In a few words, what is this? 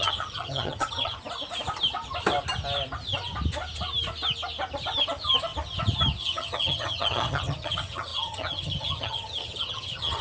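birds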